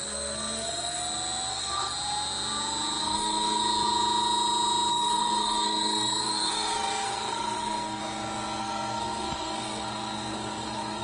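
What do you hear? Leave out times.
An electric motor driven by an Allen-Bradley PowerFlex 70 variable-frequency drive accelerates under test.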